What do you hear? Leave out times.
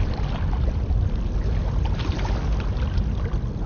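Wind buffeting the microphone: a steady low rumble.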